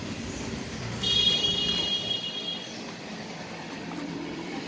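A high steady tone sounds for about a second and a half, starting just over half a second in, over a steady background hum of traffic.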